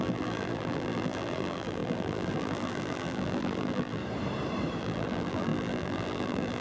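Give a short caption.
Florida East Coast freight train's cars passing at speed: a loud, steady rumble of steel wheels on the rails, with a high, wavering wheel squeal over it.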